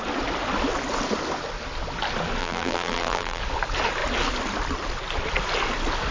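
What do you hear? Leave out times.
Small waves lapping on a pebbly lakeshore, with wind rumbling on the microphone.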